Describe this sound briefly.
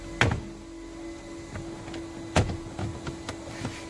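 Plastic dashboard trim panel being handled and pressed into place: a few sharp clicks and knocks.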